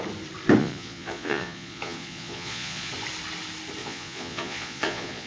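Onion-tomato masala sizzling in mustard oil in a stainless steel kadai while it is stirred, with a few sharp clacks of the stirring utensil against the pan. The spiced masala (salt, turmeric, cumin powder just added) is being sautéed down before the poppy-seed paste goes in.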